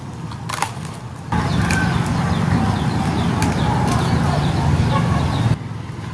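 Outdoor ambience with birds chirping. There is a sharp click about half a second in. From about a second in, a louder low rumble joins frequent short bird chirps, and it all cuts off suddenly near the end.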